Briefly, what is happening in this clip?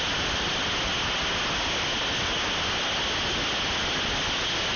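Loud, steady wind rush on the microphone of a camera mounted on a motorcycle at motorway speed, an even hiss with no engine note standing out.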